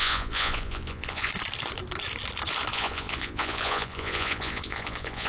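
Foil wrapper of a 2020 Topps Pro Debut jumbo pack crinkling and tearing as it is ripped open by hand, a run of irregular crackles.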